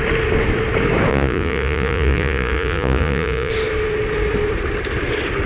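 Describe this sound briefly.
Wind rushing over the microphone of a bicycle ride, with the tyres hissing on a wet lane.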